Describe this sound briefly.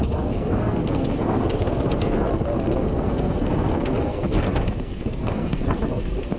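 Wind rushing over an action camera's microphone as a mountain bike descends a loose dirt trail, with a steady rumble of tyres on dirt and gravel and frequent small clicks and rattles from the bike over the bumps.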